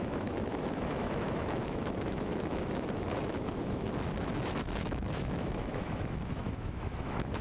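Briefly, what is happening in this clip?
Freefall wind rushing loudly over a skydiver's wrist-mounted camera microphone.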